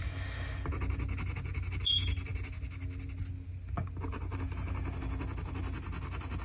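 Faber-Castell Polychromos colored pencil scratching and rubbing faintly on paper as a swatch of colour is filled in, with a brief high squeak about two seconds in.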